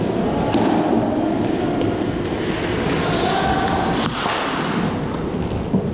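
Ice hockey play in a rink: a steady wash of rink noise broken by two sharp cracks of stick and puck, about half a second in and again about four seconds in.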